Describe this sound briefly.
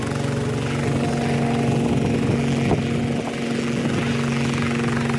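Robinson R44 helicopter's piston engine and rotor running steadily, with a constant drone and whirring noise heard through a series of cuts.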